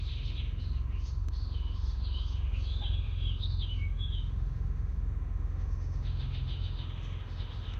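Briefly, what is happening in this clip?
Outdoor ambience: small birds chirping in short scattered bursts over a steady low rumble.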